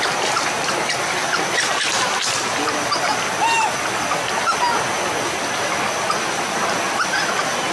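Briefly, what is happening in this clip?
Outdoor tree-canopy ambience.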